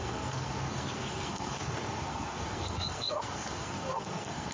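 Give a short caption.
Wild turkey hen and her poults calling softly.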